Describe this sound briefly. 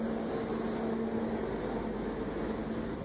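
Close passing of two trains: the coaches of an oncoming express run past on the next track with a steady rushing roar of wheels on rails and wind.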